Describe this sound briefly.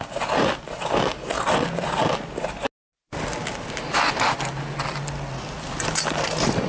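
Frosty shaved ice being bitten and chewed.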